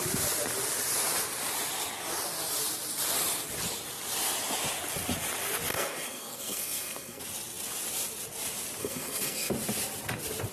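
Toothbrush scrubbing teeth, a scratchy, uneven hiss, with a single sharp click about five and a half seconds in.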